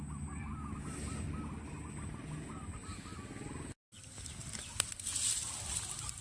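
A chicken clucking in a quick run of short calls over a steady low rumble. After a cut about four seconds in, a twig campfire crackles with sharp snaps over a high hiss.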